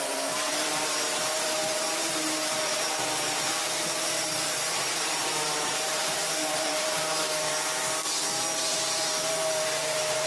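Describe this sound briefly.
Wertheim 4412 cylinder vacuum cleaner running, its motorised power head with a metal beater-bar brush roll working over carpet. Steady motor whine whose pitch shifts up and down at times.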